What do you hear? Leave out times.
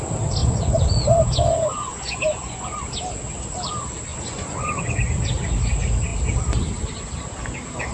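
Spotted doves cooing: a repeated series of short, low, rounded notes. Thin high chirps from small birds are mixed in, along with patches of low rumble.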